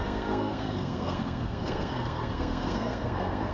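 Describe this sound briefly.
Motocross dirt bike engine heard on board, revving hard and easing off over and over as the rider throttles through jumps and corners, its pitch rising and falling with each gear and throttle change.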